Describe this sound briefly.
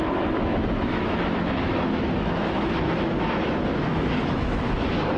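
Airbus A350's Rolls-Royce Trent XWB turbofans running loud and steady at takeoff power through the takeoff roll and climb-out.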